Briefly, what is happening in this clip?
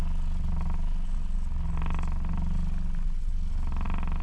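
Wind buffeting the camera microphone on an open boat.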